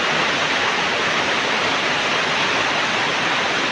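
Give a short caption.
Heavy rain pouring down in a steady, loud hiss.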